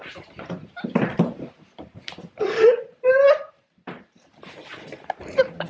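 People laughing and letting out short yelps while wrestling playfully, with bumps and rustling from the scuffle. Two louder pitched cries come about three seconds in.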